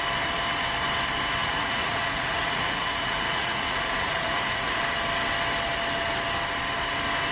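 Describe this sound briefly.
Power drill spinning the DC motor that serves as the turbine's generator, loaded by a heater.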